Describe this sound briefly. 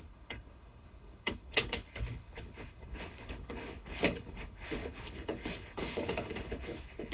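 Sheet-metal cover panel of a bench lathe being handled and fitted back into place: scattered light clicks and knocks.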